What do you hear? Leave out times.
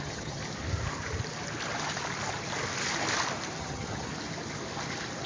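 Shallow floodwater running and splashing over a paved floor.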